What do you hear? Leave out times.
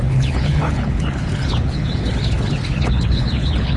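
A dog leaping at and tugging a cloth-wrapped rubber ball hanging from a springpole strap, with scattered soft thumps and scuffles, over a steady low rumble and short high chirps.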